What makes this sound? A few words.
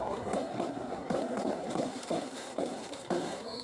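fireworks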